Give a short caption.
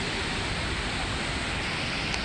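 Water rushing steadily over the wide rock ledges of a broad, low waterfall in heavy flow, an even, unbroken roar of falling and churning water.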